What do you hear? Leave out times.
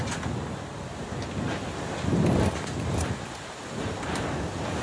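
Typhoon-force wind blowing in strong, surging gusts and buffeting the microphone.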